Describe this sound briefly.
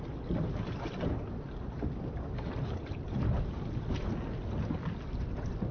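Strong wind buffeting the microphone over the rush of choppy sea around a small boat, with irregular surges as gusts and waves hit.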